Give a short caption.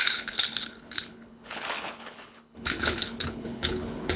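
Chunks of rock sugar tipped into a glass jar of green plums, clattering against the glass and the fruit in about four separate pours. A faint steady hum runs underneath.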